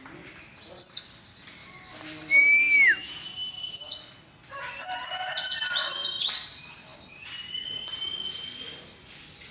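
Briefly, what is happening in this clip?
Caged white-eye (pleci, Zosterops) singing loudly: phrases of rapid, high, downward-sweeping twittering notes, broken by short pauses.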